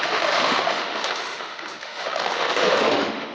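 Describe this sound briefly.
Hard bait pellets rattling against each other and a plastic crate as they are handled or poured.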